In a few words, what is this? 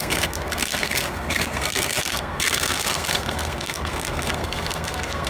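plastic bag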